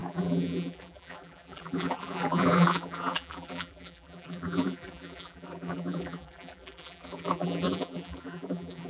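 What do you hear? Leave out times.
Raccoons growling in repeated low, wavering bursts while feeding on peanuts.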